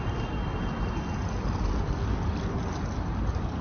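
Steady outdoor city background noise with a low rumble, with a faint thin high tone during the first second and a half.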